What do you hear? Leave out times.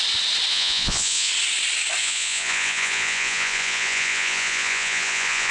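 Hot oil sizzling as pieces of boiled beef for chicharon deep-fry in a pan.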